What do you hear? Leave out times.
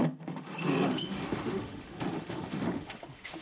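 Scrap metal, a wire rack and bottles clattering and clinking as they are pulled out of a packed van load by hand, in several stretches of rummaging with short quiet gaps between them.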